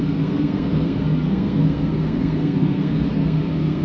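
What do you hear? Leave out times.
Room ventilation running with a steady low hum that does not change.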